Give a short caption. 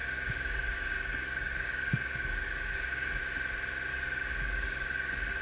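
A fire tanker's engine running steadily with a high whine.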